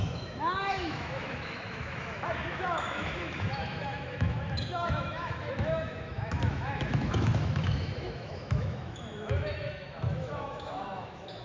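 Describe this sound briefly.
Basketball game on a hardwood gym floor: a ball dribbled with short bounces, sneakers squeaking in short chirps, and indistinct voices of players and spectators, all echoing in the hall.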